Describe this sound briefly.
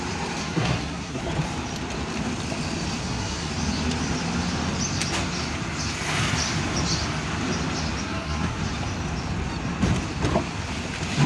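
Suzuki Mehran's small three-cylinder engine and road noise heard from inside the cabin as the car drives slowly, with a few short knocks along the way.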